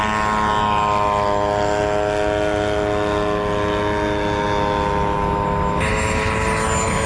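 Radio-controlled model airplane's piston engine and propeller running at high power as it passes low, the pitch dropping a little as it goes by and then holding steady as it climbs away. The sound shifts abruptly about six seconds in.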